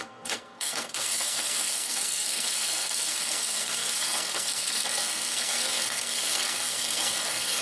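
Wire-feed welder arc plug-welding a steel nut: a few short sputtering starts, then a steady arc for about six and a half seconds that cuts off suddenly.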